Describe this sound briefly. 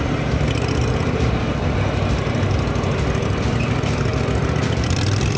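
Small engines of modified off-road riding lawn mowers running steadily.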